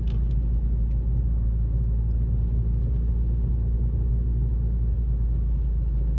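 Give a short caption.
Interior noise of a car being driven on a wet road.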